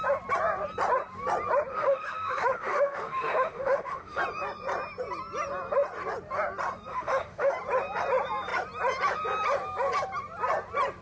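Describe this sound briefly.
A harnessed team of Alaskan husky sled dogs barking, yipping and howling together in a continuous, excited chorus of many overlapping voices.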